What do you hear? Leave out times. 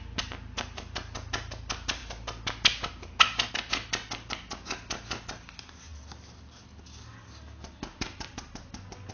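Bristle scalp-massage brush worked rapidly over hair and scalp.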